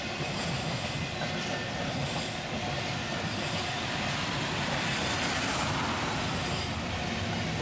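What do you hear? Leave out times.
Double-stack intermodal freight cars of a CSX train rolling past steadily, wheels running on the rails.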